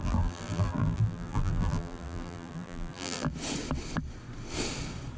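Sniffs and breaths close to the microphone over a low handling rumble, with three sharp little clicks about three to three and a half seconds in.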